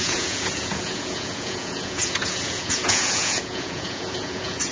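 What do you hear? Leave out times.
Semi-automatic kitchen towel roll packing machine working through a cycle.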